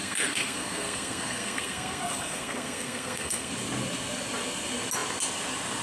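A few light metallic clinks of a steel pan lid and cooking utensils over a steady faint hiss. There are two clinks about half a second in, one more about three and a half seconds in, and a close pair near the end.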